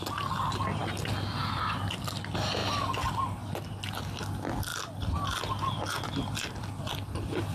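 Close-miked eating sounds: crunchy biting and chewing, with many sharp, irregular crunches.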